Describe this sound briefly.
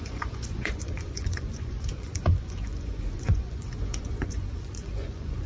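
Pomeranian puppy chewing and gnawing a raw pork backbone, with irregular sharp crunches and clicks of teeth on bone.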